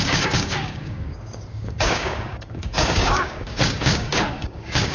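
Gunfire in a film shootout: several volleys of shots come in bursts roughly a second apart.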